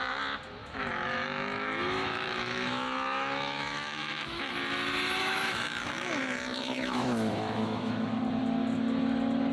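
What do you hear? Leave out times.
Drag-racing cars accelerating flat out down the strip, engines climbing in pitch and dropping back at each gear change.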